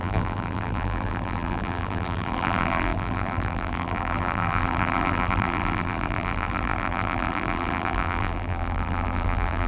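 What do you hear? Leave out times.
Heavy wheel loader diesel engine running and revving up.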